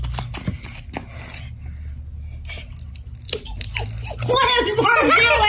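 Mostly quiet for about four seconds, with scattered small clicks and crackles. Then, near the end, a child's excited voice breaks in without words.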